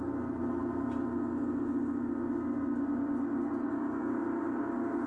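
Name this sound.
gong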